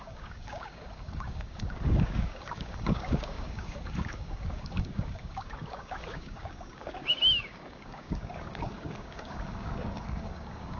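Water splashing and sloshing as a crab dip net is worked through shallow water around a wader, with irregular soft knocks. A short high chirp comes about seven seconds in.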